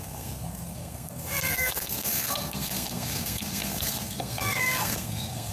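A young tabby cat meowing: a call tails off at the start, then two more meows come about one and a half and four and a half seconds in, each bending in pitch. Short crackles and rustles run between the meows.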